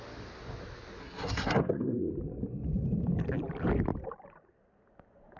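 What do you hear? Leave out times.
Steady background noise.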